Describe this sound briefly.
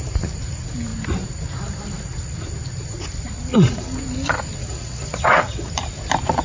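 Steady high-pitched chorus of crickets, with scattered sharp clicks and knocks over it.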